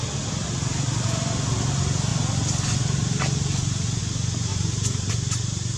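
Steady low background hum with a few faint clicks, the clearest three coming one after another about five seconds in.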